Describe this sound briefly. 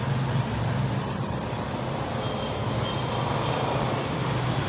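Street traffic.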